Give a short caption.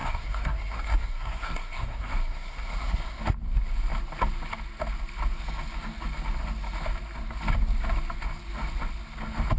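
Water rushing and splashing along the bow of a D-One sailing dinghy under way, with a heavy, steady low rumble of wind buffeting the microphone.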